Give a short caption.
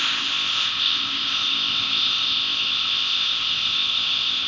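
Märklin E 69 model electric locomotive and its coaches running on the layout: a steady whine with a hiss of running noise.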